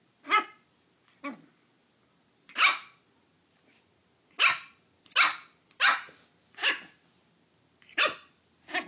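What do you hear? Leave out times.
Shih tzu puppy barking at a mini pumpkin: about thirty short, sharp yaps, mostly in quick runs of two or three.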